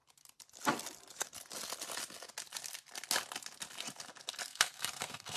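Thin clear plastic wrapper crinkling and tearing as it is peeled off a stack of trading cards, in irregular crackles with a few sharp snaps.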